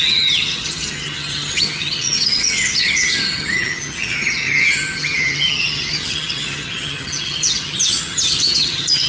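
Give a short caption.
Small birds chirping and twittering in a continual stream of short, quick calls, over a faint steady low hum.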